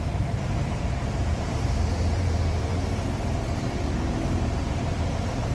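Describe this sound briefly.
Heavy diesel engine of a truck-mounted crane running steadily: a deep low rumble with a faint steady whine over it.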